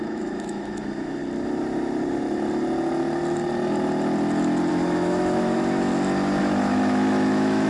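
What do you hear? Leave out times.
Formula Vee racing car's air-cooled Volkswagen flat-four engine at race speed, heard onboard through a waterproof camera case.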